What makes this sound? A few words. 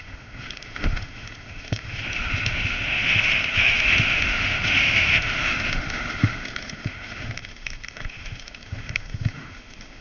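snowboard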